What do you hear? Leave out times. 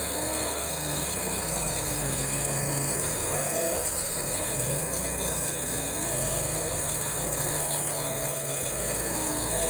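Stihl TS 420 two-stroke cut-off saw running under load, its blade grinding through a concrete slab. The engine pitch wavers up and down as the cut loads it.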